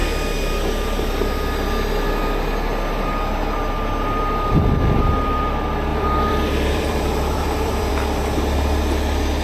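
Diesel engine of a 50-ton heavy rotator tow truck running steadily at idle with its outriggers set, with a thin steady whine over it for the first two-thirds and a brief low thump about halfway through.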